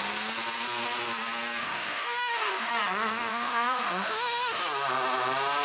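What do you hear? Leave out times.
Small nitro model engines of 1:10 RC pulling tractors running hard as they pull a weight sled, their pitch sliding up and down with the throttle.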